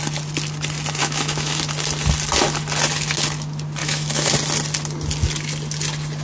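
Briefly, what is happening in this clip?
Plastic shrink wrap on a Blu-ray steelbook case being slit with a small cutter and torn off, crinkling and crackling in irregular bursts over a steady low hum.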